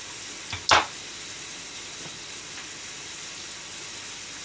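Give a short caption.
Steady kitchen stove noise: a gas burner and range hood fan running while a pot of water boils.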